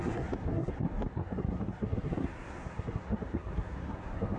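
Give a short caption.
Road noise of a moving car with wind buffeting the microphone.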